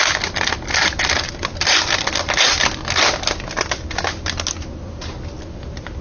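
Plastic cellophane wrapping of trading-card cello packs being crinkled and torn open, a quick run of sharp crackles for about five seconds, then it goes quiet.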